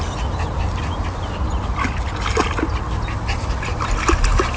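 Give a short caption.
Shallow stream water trickling and lapping as a pug wades and splashes through it, with faint scattered clicks.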